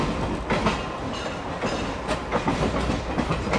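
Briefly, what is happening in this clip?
ICF passenger coaches running on the track: wheels clicking irregularly over rail joints, over a steady rumble of wheels on rail.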